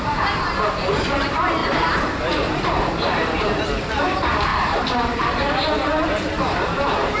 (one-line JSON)
{"title": "Madgaon, railway station1", "date": "2009-11-08 19:25:00", "description": "India, Goa, Madgaon, Madgoa, railway station, train", "latitude": "15.27", "longitude": "73.97", "altitude": "10", "timezone": "Asia/Calcutta"}